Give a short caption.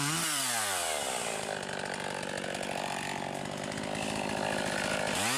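Two-stroke chainsaw cutting through an aspen log, the engine held steady at full throttle through the cuts.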